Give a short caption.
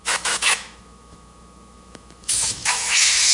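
Airbrush spraying.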